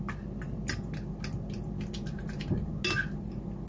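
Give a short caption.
A metal fork and spoon clinking and scraping on a ceramic plate and a plastic salsa tub, in scattered clicks and clatters.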